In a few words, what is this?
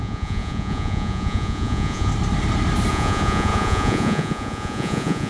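freight train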